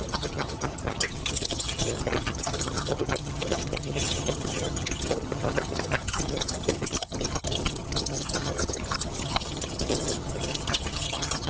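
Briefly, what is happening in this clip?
Close-miked ASMR eating: biting into and chewing sauce-glazed fried chicken wings, a dense run of small crackles and mouth clicks.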